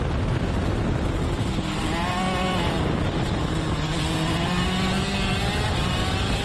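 Racing kart engine heard from onboard, with wind buffeting the microphone. The engine note dips as the kart slows into a corner a little over a second in, then climbs steadily as it accelerates out.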